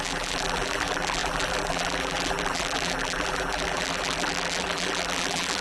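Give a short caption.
Mountain stream tumbling over rocks in small waterfalls.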